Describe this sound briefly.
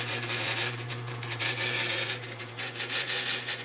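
Delta DP-220 drill press running in low speed through its Vary-Slo pulley speed controller: a steady electric motor hum with the continuous whir and rub of the V-belts and pulleys.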